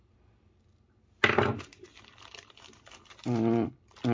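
Small plastic bag crinkling and rustling as it is handled, with a sudden crackle about one and a half seconds in. Near the end come two steady low hums at one pitch, a short one and then a longer one.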